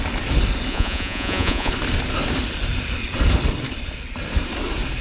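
Mountain bike descending a dirt trail: wind rumbling over the camera microphone, with the hiss of knobby tyres on loose dirt and a few knocks from the bike rattling over bumps.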